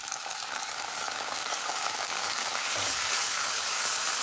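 Diced pressed tofu and carrot frying in oil in a nonstick pan, the sizzle growing louder as spicy chili bean paste goes in. A wooden spatula knocks a few times against the pan while stirring, about two and a half seconds in and again near the end.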